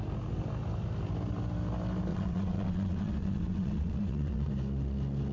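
Douglas DC-3's twin radial piston engines running steadily, heard from inside the cockpit as the plane taxis onto the runway for takeoff.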